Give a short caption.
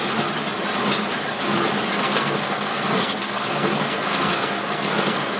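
Tractor engine running under load with a John Deere 459 small square baler working behind it, giving a steady, loud mechanical clatter with repeated knocks as hay is picked up and baled.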